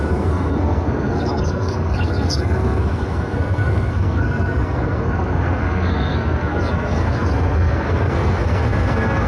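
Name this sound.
outdoor ambience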